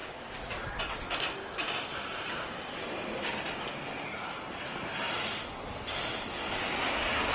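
Container flat wagons of a freight train rolling past, their wheels clattering over rail joints with a continuous rumble and rattle. It grows louder near the end.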